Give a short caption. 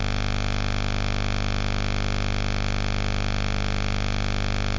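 Steady electrical hum and hiss with no programme sound, the noise floor of a silent tape transfer.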